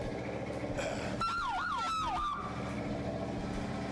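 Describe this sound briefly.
Ford Gran Torino's engine running steadily at idle.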